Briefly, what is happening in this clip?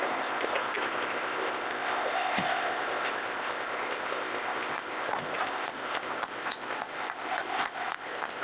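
Stone pestle pounding garlic and greens in a stone mortar.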